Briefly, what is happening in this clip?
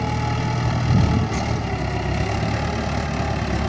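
Farm tractor's diesel engine running steadily as it drags a leveller through wet clay.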